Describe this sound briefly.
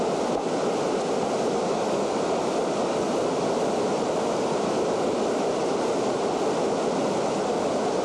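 Fast whitewater river rushing steadily around rocks.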